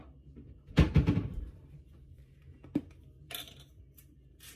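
A handheld seasoning grinder twisted by hand over a bowl, giving short scraping crunches a few times a second from about three and a half seconds in as the seasoning is ground. Before that there is a loud knock about a second in and a sharp click just before the grinding starts.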